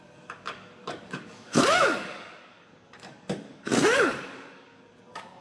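Air ratchet run in two short bursts, about two seconds apart, its motor pitch rising and falling each time with a loud air hiss, spinning off the 14 mm upper strut-mount nuts on the strut tower. Light metallic clicks and taps come between the bursts.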